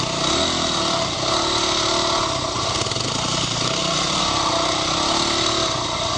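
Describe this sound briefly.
Dirt bike engine running under load on trail.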